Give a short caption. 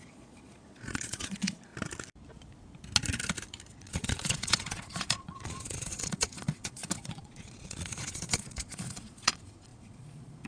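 A thin utility-knife blade shaving and scraping dry bars of soap, with crisp strokes in irregular runs and flakes crackling as they curl off. There are brief pauses between runs.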